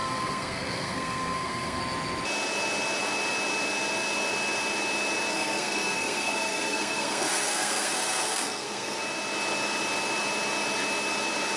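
CNC mill-turn machine milling the teeth of a globoid worm shaft: a steady machine whir with a thin, steady high whine. The sound changes abruptly about 2 s in, and a hiss comes up for about a second near the middle.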